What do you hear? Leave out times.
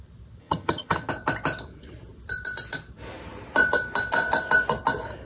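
Thin metal spatula clinking against the inside of a 250 mL Pyrex glass beaker while stirring the baking soda and vinegar solution, to free the last bubbles of carbon dioxide.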